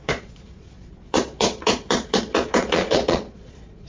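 A series of sharp taps or knocks on a hard surface: three at the start, then after a pause a quick run of about a dozen, roughly five a second.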